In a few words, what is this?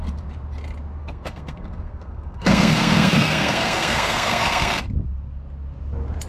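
power tool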